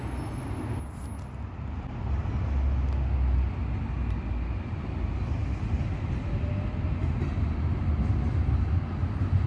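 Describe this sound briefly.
Series 5000 tram running along its track over steady road-traffic rumble.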